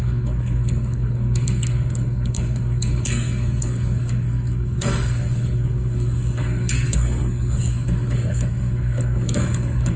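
Scattered light clicks and taps of a hand screwdriver and range-cord ring terminals against the metal terminal block, the sharpest about halfway through, over a steady low hum.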